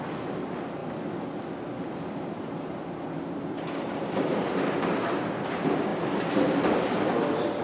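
Steady background room noise in a large lecture hall, with no clear speech, getting a little louder and busier about four seconds in.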